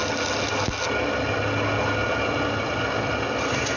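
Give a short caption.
Stick (shielded metal arc) welding on the steel eye of a hydraulic cylinder shaft: a steady crackling, buzzing arc.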